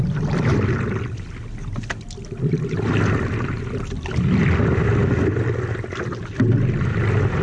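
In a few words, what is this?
water splashing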